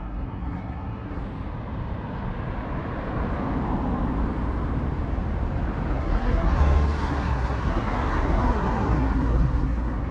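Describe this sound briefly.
Cars passing one after another on the bridge roadway, each swelling and fading as its tyre and engine noise goes by.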